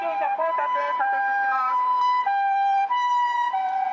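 Japanese ambulance siren sounding its two-tone hi-lo call, a higher and a lower note taking turns about every two-thirds of a second.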